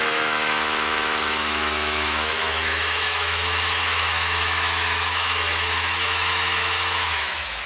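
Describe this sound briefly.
Corded electric drill boring a hole through a glazed floor tile into the floor beneath, the motor running steadily under load.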